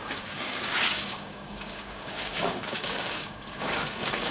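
Cling film rustling and crinkling as hands roll a filled meat fillet in it, with one louder crinkle about a second in.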